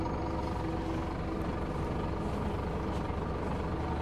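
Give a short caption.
City bus engine and road noise heard from inside the passenger cabin: a steady low rumble with a faint constant hum.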